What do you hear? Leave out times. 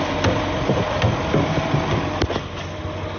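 Side-loader garbage truck at work: its engine running with a steady hydraulic whine and the clatter and knocks of the automated arm handling wheelie bins.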